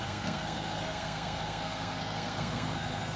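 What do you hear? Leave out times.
Massey Ferguson 385 tractor's diesel engine working hard under load as it hauls a trolley full of soil up out of a pit.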